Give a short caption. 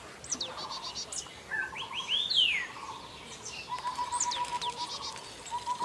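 Birds calling.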